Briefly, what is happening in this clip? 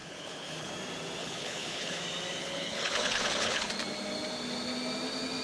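A carton folder-gluer running.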